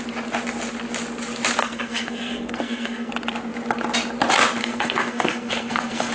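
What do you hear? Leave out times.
Trading-card packaging being handled and torn open: plastic wrapping and foil packs crinkling and tearing in scattered clicks.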